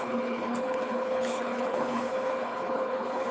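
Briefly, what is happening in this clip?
Alstom Citadis 302 tram running at steady speed along grass-covered track, heard from inside at the front. A continuous rumble carries steady electric whining tones and a lower hum that comes and goes in short pulses.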